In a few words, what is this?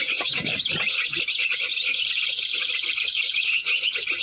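birds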